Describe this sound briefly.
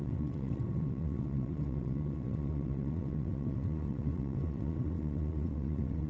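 Boeing 737 jet engine and airframe noise heard from inside the passenger cabin next to the wing engine.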